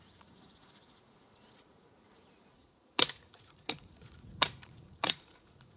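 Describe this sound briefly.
Small axe chopping into a thin standing conifer trunk.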